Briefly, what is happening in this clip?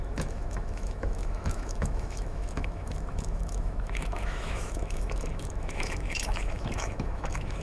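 A man eating and chewing mouthfuls of mutton curry and rice taken by hand, with many short mouth clicks.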